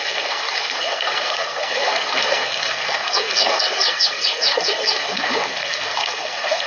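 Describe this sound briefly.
Shallow river rapids rushing and gurgling over stones.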